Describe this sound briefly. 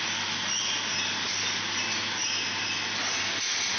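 Ice candy production line running.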